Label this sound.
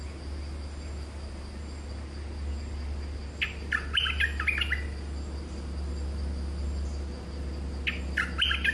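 songbird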